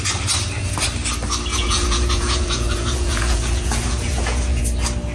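Shih Tzu puppy panting in quick short breaths as it trots about on a tile floor, over a steady low hum.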